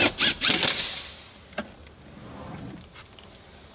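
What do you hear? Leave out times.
Cordless drill-driver run in short bursts to drive screws, its motor whine rising and falling in pitch with each pull of the trigger.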